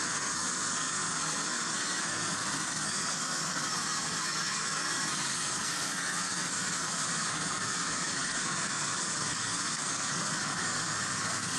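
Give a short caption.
Airbus A320 jet engines running steadily with a high whine as the airliner rolls along the runway.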